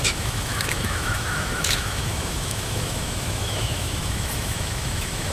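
A few sharp clicks and snaps as a clump of honey mushrooms is pulled apart by hand in the first two seconds, with a faint bird call in the distance; afterwards only a steady, faint woodland background.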